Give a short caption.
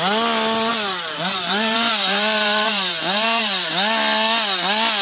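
Husqvarna 560 XP two-stroke chainsaw running at high revs while cutting through felled logs.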